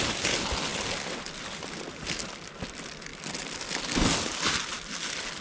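Clear plastic sheet crinkling and rustling as it is pulled out and unfolded by hand. It is loudest at the start and again about four seconds in, softer in between.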